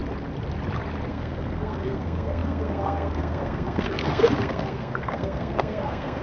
椰油村, Koto island - Sound tide
Small port, Sound tide
Zoom H2n MS +XY